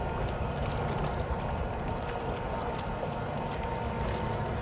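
Jet kayak under way on open water: a steady rush of water and wind with a faint, even whine from its drive. A few light splashes and drips.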